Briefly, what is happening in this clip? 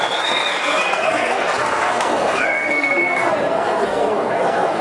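Audience applauding, with many voices cheering and calling out over the clapping.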